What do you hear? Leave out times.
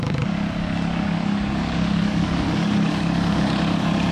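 Mini trike's small single-cylinder pull-start engine running as it is ridden, revving up and easing off several times.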